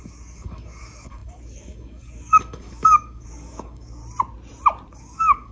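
A Yorkshire Terrier whining with a plush toy held in her mouth. She gives a series of five or six short, high-pitched whines, starting about two seconds in, some bending up or down in pitch.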